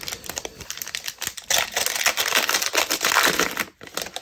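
Foil wrapper of a Panini Elite trading card pack crinkling as it is torn open: a dense run of crackles, loudest in the middle, easing off near the end.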